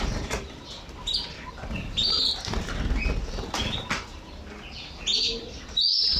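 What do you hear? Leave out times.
Yellow canaries in a wire cage fluttering about, wings flapping in short bursts.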